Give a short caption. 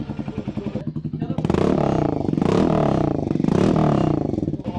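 Harley-Davidson X440's single-cylinder engine idling through a handmade 2-inch stainless-steel custom exhaust.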